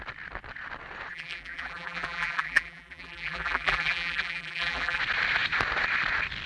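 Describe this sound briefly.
Rushing, crackling noise on a helmet camera's microphone as the horse travels fast across country: moving air and the rider's flapping sleeve rubbing near the microphone, with scattered sharp clicks.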